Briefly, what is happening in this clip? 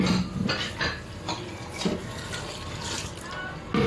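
Wire whisk stirring a thick flour and gram-flour batter in a stainless steel pot, scraping and clinking against the metal.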